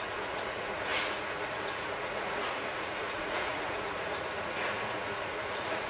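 Metal lathe running steadily with a long steel lathe feed shaft spinning in it while the shaft is trued up.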